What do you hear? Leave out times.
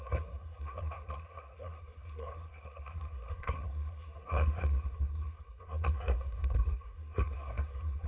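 The Futura trimaran's bow cutting through choppy water under sail: irregular splashes and slaps of water against the hull over a steady low wind rumble on the microphone.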